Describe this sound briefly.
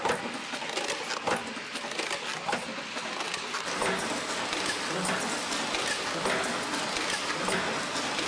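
Wood-strip gluing press line running.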